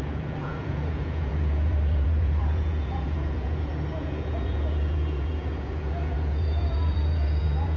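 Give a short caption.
Passenger train rolling slowly along a station platform, heard from on board.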